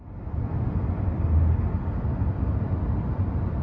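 Car driving at highway speed: a steady low rumble of road and engine noise, fading in at the start.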